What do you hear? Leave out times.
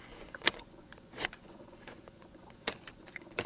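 A handful of sharp, irregularly spaced clicks and knocks from gear being handled on the deck of a jon boat, over a faint steady hum.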